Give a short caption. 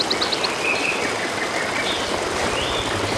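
Running water from a stream or waterfall as a steady hiss.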